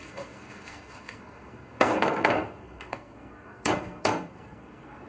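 Soaked, drained rice tipped from a plastic strainer into a frying pan of oil and onions: a rush of grains landing in the pan about one and a half seconds in, then two sharp knocks about three and a half seconds in as the strainer is tapped against the pan, and a lighter knock near the end.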